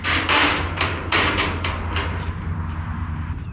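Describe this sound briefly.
Heavy sliding barn door's rollers running along an overhead steel track.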